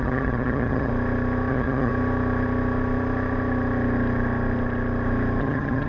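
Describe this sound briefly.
Motor and propeller of a small RC flying wing, heard from a camera mounted on the airframe, running steadily with a buzzing hum under a rush of airflow. Its pitch shifts up and down a few times.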